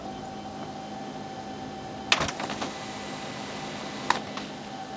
REcording of a laser printer
photocopier, print